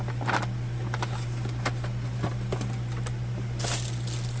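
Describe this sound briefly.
Cardboard box and packaging rustling and crinkling, with scattered light clicks and scrapes, as a collector doll is unpacked by hand. A steady low electrical hum runs underneath.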